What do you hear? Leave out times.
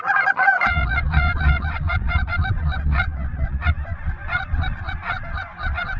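A huge flock of snow geese honking and calling continuously, over a steady low rumble.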